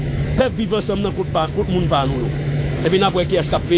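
A man speaking in short phrases, with pauses, over a steady low hum.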